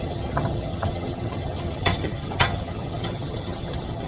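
A few light clicks and taps of a metal utensil against a ceramic plate as pieces of chicken are set down, the two sharpest about one and a half seconds in and half a second apart, over a steady low background hum.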